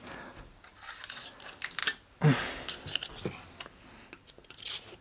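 Scattered small clicks, taps and scraping of hand tools being handled and worked at a jammed paper shredder while its motor is stopped.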